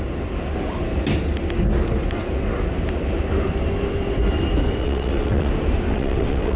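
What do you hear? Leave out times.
R188 subway train running along elevated track, heard from inside the car.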